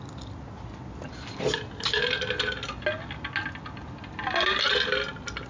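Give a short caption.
Drinking from an insulated metal water bottle.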